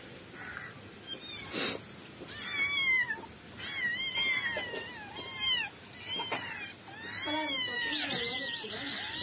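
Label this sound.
kitten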